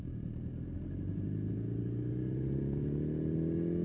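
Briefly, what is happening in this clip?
BMW S1000XR's inline-four engine running at light throttle through a bend.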